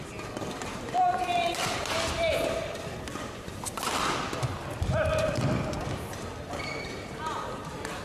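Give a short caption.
Badminton rally on an indoor court: a few sharp racket strikes on the shuttlecock and many short squeaks of court shoes on the floor, with the reverberation of a large hall.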